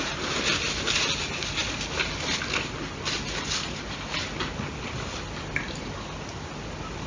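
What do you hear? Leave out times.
A person eating close to the microphone: chewing and mouth noises.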